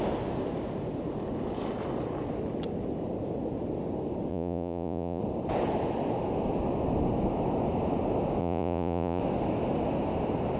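Ocean surf: broken waves washing in over the sand in a steady rushing hiss, with wind on the microphone. The wash gets a little louder about five and a half seconds in.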